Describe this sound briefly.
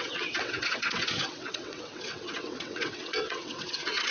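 Bicycle being ridden over asphalt, giving a run of irregular clicks, rattles and short squeaks.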